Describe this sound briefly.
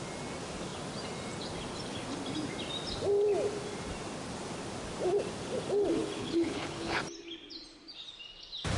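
An owl hooting: about a dozen short hoots, some in quick pairs, spaced irregularly over a faint steady hiss. Light high clicks come between them.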